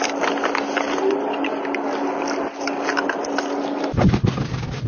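A cloth wiping and scrubbing wet, soapy black plastic scooter body panel: rubbing and scuffing noise with small clicks. It stops abruptly about four seconds in, leaving a quieter low hum.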